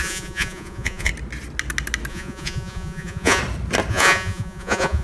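Plastic garage door opener remotes handled and turned over in the hand: scattered light clicks and scrapes, with the loudest knocks a little past the middle.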